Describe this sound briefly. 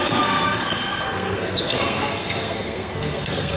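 Badminton play: rackets striking the shuttlecock with sharp cracks and shoes on the wooden court floor, over indistinct chatter and calls from people around the hall.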